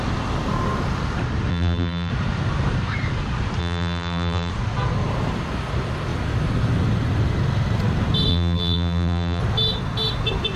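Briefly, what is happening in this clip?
Steady road traffic noise with a heavy low rumble.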